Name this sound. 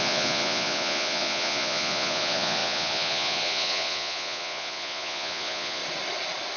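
outdoor ambience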